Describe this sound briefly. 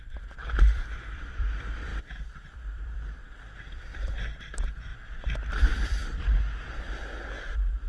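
Snowboard riding down a groomed slope, heard through an action camera on a pole.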